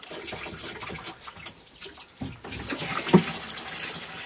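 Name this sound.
water leak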